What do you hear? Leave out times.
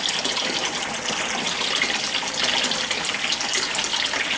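A thin stream of water pouring into a turtle pond, splashing and bubbling steadily with fine crackling fizz.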